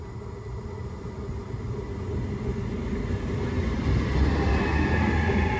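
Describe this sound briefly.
Double-deck regional electric train (Trenitalia Rock) approaching and running past close by.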